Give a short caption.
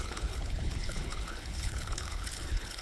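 Water trickling and lapping over a steady low rumble.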